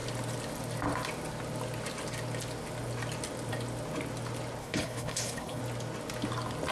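Wooden spoon stirring a thick soup in a stainless steel stockpot, with a few sharp knocks of the spoon against the pot, over a steady low hum.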